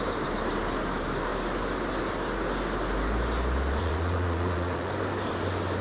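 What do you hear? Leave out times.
A small stream running high, rushing over a stony riffle in a steady wash of water noise.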